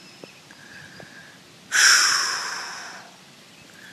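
A man's sharp breathy exhale, a sigh, about halfway through, fading out over about a second.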